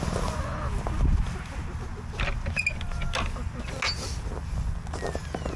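Footsteps on snow and a few sharp clicks and knocks, one with a short ringing ping about two and a half seconds in, over a low rumble.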